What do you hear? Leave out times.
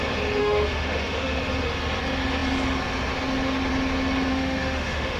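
Brother wire EDM machine running its automatic wire-threading cycle, pushing the wire from the upper head to the lower head: a steady mechanical hum and hiss with faint held tones that come and go.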